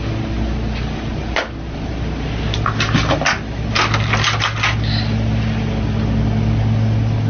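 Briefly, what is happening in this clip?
Sharp little clicks and taps of plastic makeup items being handled.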